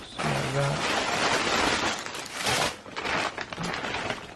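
Cardboard shipping box being opened by hand: irregular tearing, crackling and rustling of the packing tape and cardboard, then crinkling of the clear plastic bag holding a flannel shirt inside.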